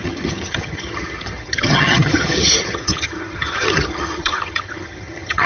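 A man biting into and chewing a piece of pumpkin close to the microphone: irregular wet mouth noises, with a few sharp clicks.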